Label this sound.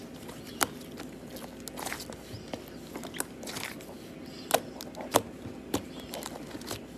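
slime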